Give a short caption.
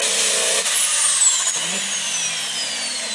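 Turbocharged diesel hot-farm pulling tractor under full throttle, dragging the sled, its engine note wavering up and down.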